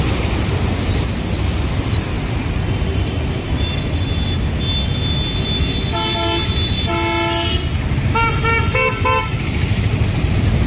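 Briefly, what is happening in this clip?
Vehicle horns honking in street traffic on a flooded road, over a steady wash of traffic and water noise.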